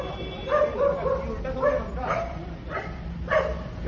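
A dog barking in short, high yelps, about six times.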